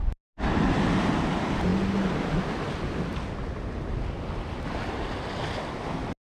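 Atlantic surf washing into a natural sea pool on the shore, a loud, steady rush of waves that eases slowly. The sound cuts out completely twice for a moment, about half a second in and near the end.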